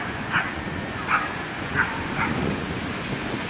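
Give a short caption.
Open-air wind and a steady rush of distant surf and town noise.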